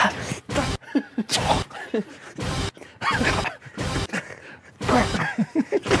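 Repeated short, sharp breaths and gasps from a person, about eight of them at an uneven pace, with a few brief wordless voice sounds in between.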